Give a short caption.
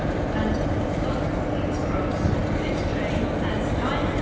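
Diesel locomotive engine running steadily as the locomotive creeps toward the platform: a low rumble with a held hum, with people's voices faintly over it.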